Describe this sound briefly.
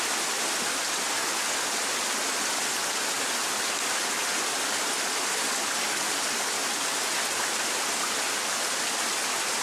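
Shallow forest stream running steadily over stones.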